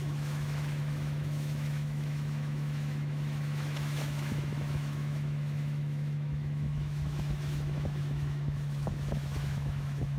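Motorboat engine running with a steady low drone, under a haze of water and wind noise. A few brief knocks come in the second half.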